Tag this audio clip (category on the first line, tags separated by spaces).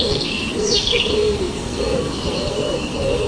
Soundscapes > Nature
weather-data modified-soundscape alice-holt-forest phenological-recording sound-installation nature natural-soundscape artistic-intervention field-recording raspberry-pi data-to-sound soundscape Dendrophone